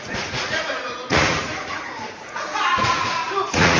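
Two heavy thuds of wrestlers' bodies landing on the wrestling ring, one about a second in and a louder one near the end.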